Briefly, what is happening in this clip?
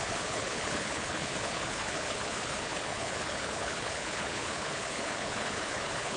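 Shallow, rocky creek rushing over riffles: a steady, even rush of water.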